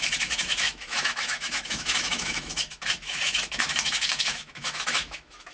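Sandpaper rubbed back and forth by hand on a pipe in quick, steady strokes, cleaning the pipe's surface; the rubbing stops shortly before the end.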